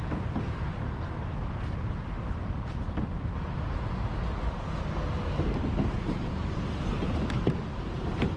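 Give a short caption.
Steady street and road-traffic noise.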